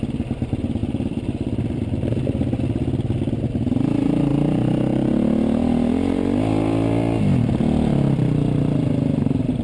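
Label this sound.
dirt bike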